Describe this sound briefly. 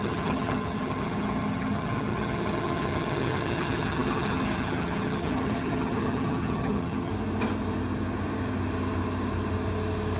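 Diesel engines of two hydraulic crawler excavators, a Hitachi and a Sumitomo, running steadily under load while digging, a continuous drone with a whine that comes and goes.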